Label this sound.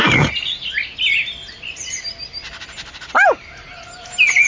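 horse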